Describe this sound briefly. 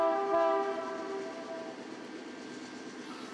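Union Pacific GE AC4400CW diesel locomotives hauling a loaded coal train approach and pass close by, the engine and wheel noise growing steadily louder.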